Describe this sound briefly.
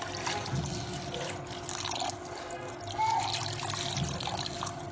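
Malabar spinach leaves being washed by hand in a basin of water: steady splashing and sloshing with crackly wet rustling of the leaves.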